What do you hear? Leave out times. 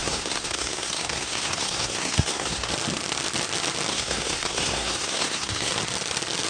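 Fireworks crackling continuously: a loud, dense hiss of rapid tiny pops.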